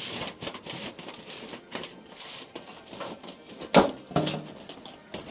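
Titanium stovepipe being fitted onto the collar of a small titanium wood stove: scraping and light metal clicks, with a sharp metal knock a little past three and a half seconds in and a second knock that rings briefly.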